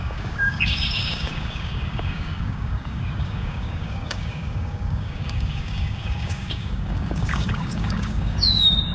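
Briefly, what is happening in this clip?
Waders sloshing and splashing through shallow pond water as a person wades in, with scattered small splashes and clicks.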